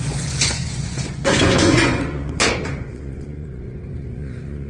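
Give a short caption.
Irregular crunching and rustling of someone moving about on dry leaf litter, with handling knocks, in two clusters with a single sharp click between them, over a steady low hum.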